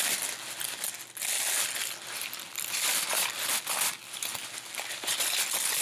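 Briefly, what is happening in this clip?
Tissue paper rustling and crinkling in irregular bursts as it is handled and pulled out of a gift bag.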